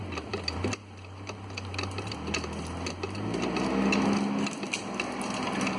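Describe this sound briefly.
Hydraulic bottle jack being hand-pumped in the back cut of a felled-to-be white oak, lifting the tree, with scattered sharp cracks and pops of the wood as it starts to give. A low engine-like hum that rises and dips repeatedly runs underneath.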